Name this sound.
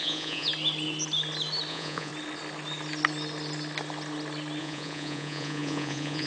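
songbirds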